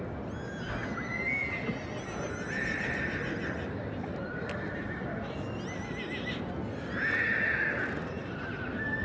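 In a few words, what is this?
horse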